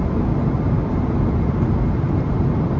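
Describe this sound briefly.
Steady airliner cabin noise: the even low rush of the engines and airflow heard inside the passenger cabin.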